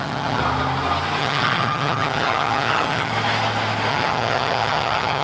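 Lowered mini truck driving past with its engine running steadily, its body or frame dragging on the asphalt with a continuous grinding scrape that throws sparks.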